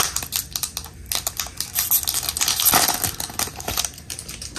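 Foil wrapper of a Topps baseball card pack crinkling and tearing as it is opened and the cards are pulled out, in dense irregular crackles with one loud crinkle about three seconds in. The crackling dies down near the end.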